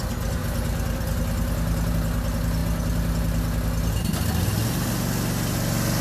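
Freshly rebuilt Kohler Command CH670 22 HP V-twin engine running on a Cub Cadet GT2550 garden tractor. Its note changes abruptly about four seconds in as the throttle lever is moved, with the upper noise getting louder. The throttle is responding properly.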